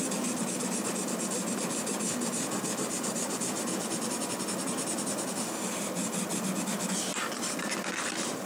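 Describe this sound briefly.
Watercolor pencil shading on a paper card.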